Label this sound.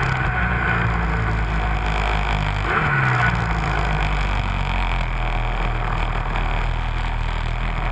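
snowmobile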